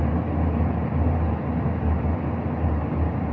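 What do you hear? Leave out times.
Steady low hum with a light hiss of room noise and a faint, thin high whine above it, unchanging throughout.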